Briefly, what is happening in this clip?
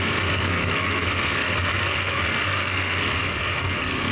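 KTM 690 single-cylinder motorcycle engine running under way, its pitch rising and falling several times as the throttle is rolled on and off.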